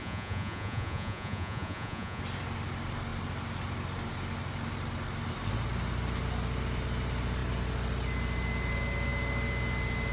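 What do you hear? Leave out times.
Norfolk & Western Class J 611 steam locomotive standing in steam.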